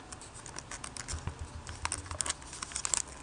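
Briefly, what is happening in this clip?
Origami paper crinkling and crackling as it is creased and folded by hand, with sharp little paper clicks scattered throughout. Short low rumbles come now and then.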